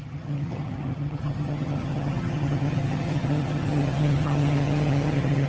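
Toyota FJ Cruiser's 4.0-litre V6 engine running at low revs as the truck crawls over rocks, its steady note firming up and growing a little louder from about one and a half seconds in.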